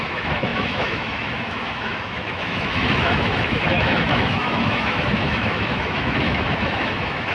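Passenger train running along the track: wheels clattering over the rails, with steady rumble and rushing air, heard from aboard the train. It grows a little louder about three seconds in.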